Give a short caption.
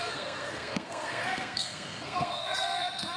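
Basketball game sounds in a gym: a ball bouncing on the hardwood, players' footfalls and indistinct shouting from players and spectators, all echoing in the hall.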